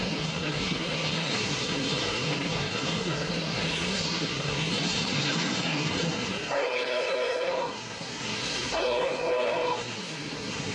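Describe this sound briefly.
Diesel freight locomotives hauling a long container train, their rumble growing steadily louder as they approach.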